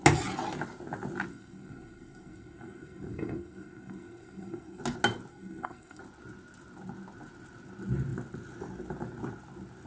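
Perforated metal skimmer knocking against an aluminium saucepan while boiled mushrooms are scooped out of the broth: two sharp clinks, one just after the start and one about four and a half seconds in, with quieter knocks between.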